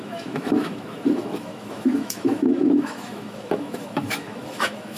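Metal spatulas scraping and smearing a thick white spread over a stack of toast, with several sharp taps of the blades against a plastic cutting board.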